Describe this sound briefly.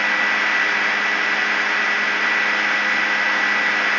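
Steady electrical hum and hiss of the recording's background noise, with a faint high steady whine; nothing else happens.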